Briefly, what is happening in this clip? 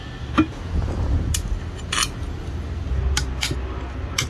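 Small cordless screwdriver motor run in short bursts.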